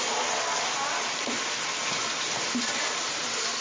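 Sliced mushrooms and onion sizzling in olive oil in a frying pan, a steady hiss, with two light knocks about one and a half and nearly three seconds in.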